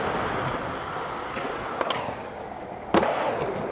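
Skateboard wheels rolling on smooth concrete, with a loud, sharp clack of the board hitting the ground about three seconds in, echoing in a large indoor hall.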